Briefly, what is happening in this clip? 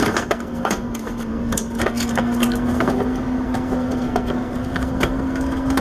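Hands handling the plastic rear cover of a television.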